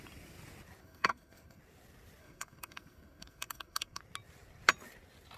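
Scattered sharp clicks and knocks over a quiet background: one click about one and a half seconds in, a quick run of light clicks a little later, and a louder sharp knock near the end.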